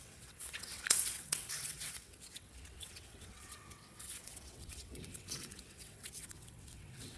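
Hands squishing and stretching glittery slime mixed with small beads: sticky clicks, crackles and pops, with one sharp pop about half a second in.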